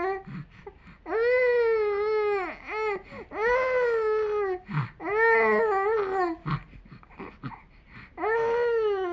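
Young infant fussing and crying in a series of drawn-out wails, each a second or so long with short pauses between, falling quiet for a moment near the end before one more cry.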